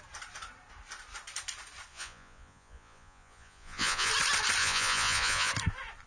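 Airsoft rifle firing a rapid full-auto burst close to the microphone, starting about three and a half seconds in and lasting about two seconds, followed by a single sharp click.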